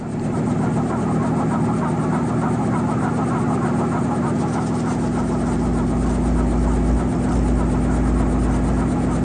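Robinson R44 helicopter running on the ground: a steady engine and rotor hum, with a deep low rumble joining it about halfway through.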